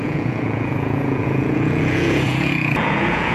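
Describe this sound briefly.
Motor vehicle engine running close by.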